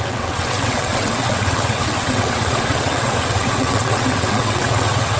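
Steady flowing-water sound from a small stream, an even noise with a low steady hum underneath.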